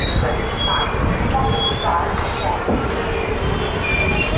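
Indian Railways passenger coaches rolling past on the adjacent track: a continuous rumble of wheels on rail, with thin high squeal tones from the wheels that come and go.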